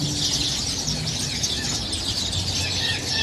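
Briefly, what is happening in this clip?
A dense chorus of many small birds chirping and twittering together in the trees, a constant overlapping high chatter with no pause.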